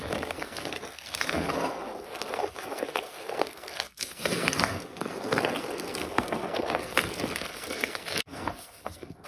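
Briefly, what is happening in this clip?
Gym chalk being crushed and crumbled, a dense crunchy crackling full of small cracks.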